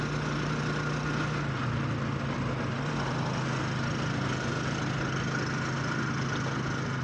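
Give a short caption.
Engine of a passenger vehicle running steadily as it drives along, heard from on board. The hum holds steady and shifts pitch slightly a couple of times.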